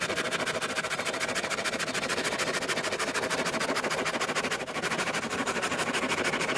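Hand saw cutting through a wooden board, a steady rasping stroke after stroke, with a brief break about four and a half seconds in.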